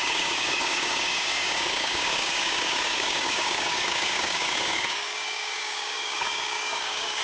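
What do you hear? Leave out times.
Small handheld electric chainsaw cutting through a wooden plank: a steady high motor whine that sags slightly in pitch now and then as the chain bites into the wood.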